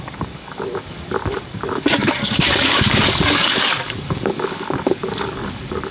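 Live fish flapping and knocking against a metal basin holding a little water, with scattered taps, then a louder burst of splashing and sharp slaps about one and a half seconds in that lasts roughly two seconds before settling back to lighter taps.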